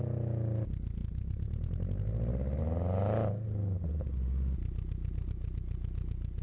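Exhaust of a Subaru WRX's turbocharged flat-four, fitted with an Invidia G200 cat-back and a catless bellmouth downpipe, recorded from a microphone taped to the rear bumper. The engine note falls, then climbs for a couple of seconds as it revs up, drops back, and settles into a steady low pulsing burble. It cuts off abruptly near the end.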